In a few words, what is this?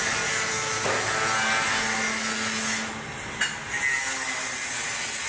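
power tool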